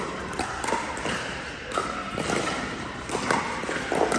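Pickleball paddles hitting the plastic ball and the ball bouncing on the court: a string of short, sharp pops at irregular intervals, echoing in a large indoor hall.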